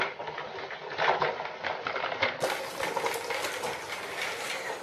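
Small plastic toy wagon rattling and clattering as it rolls on a tile floor, a busy run of small knocks and clicks.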